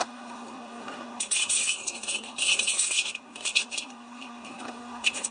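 Light metal parts clinking and clattering as sheet-metal discs, rings and a compressor wheel are handled and fitted together, busiest for about two seconds in the middle, with a few more clinks near the end. A steady low hum runs underneath.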